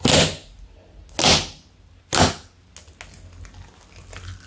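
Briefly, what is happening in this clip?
Thick pink slime squished and kneaded by hand, giving dense, crackly squelching.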